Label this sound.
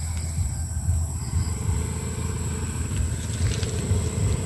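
motorcycle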